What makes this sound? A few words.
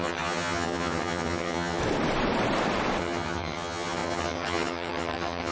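water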